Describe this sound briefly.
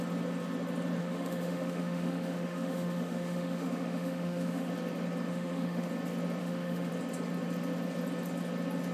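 Steady hum of a touch tank's circulating water pump, with the even wash of moving water, unchanging throughout.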